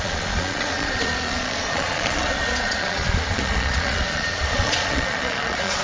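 Electric heat gun running steadily, its fan blowing hot air onto a thick black power cable to soften its cold-stiffened insulation before stripping. A short knock sounds near the end.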